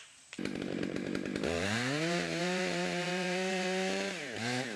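Stihl chainsaw revving up to full throttle about one and a half seconds in and running steadily at high speed. Near the end the engine drops and picks back up twice.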